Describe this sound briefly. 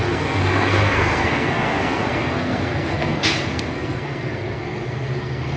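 Motor vehicle traffic.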